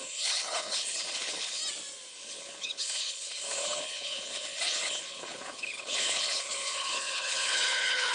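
Gas string trimmer running at high speed with a steady whine that slides slowly down in pitch over the last few seconds. Its Aero-Flex plastic blades whip through weeds in repeated noisy bursts.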